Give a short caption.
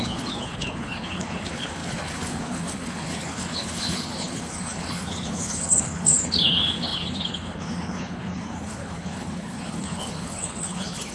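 Small birds chirping and twittering now and then.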